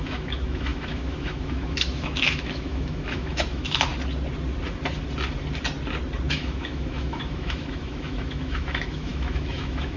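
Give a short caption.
A person eating a curry seafood boil with her hands: biting and chewing, with scattered sharp clicks and smacks over a steady low hum.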